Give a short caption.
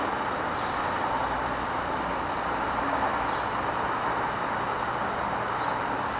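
Steady distant city traffic noise: a continuous, even wash of road traffic with a low steady hum beneath it and no single vehicle or event standing out.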